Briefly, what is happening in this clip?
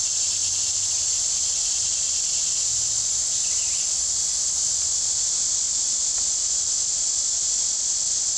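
Steady, high-pitched chorus of insects in summer woodland, running on without a break.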